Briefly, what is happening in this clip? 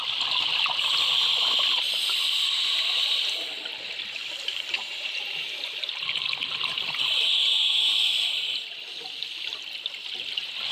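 Scuba breathing heard underwater.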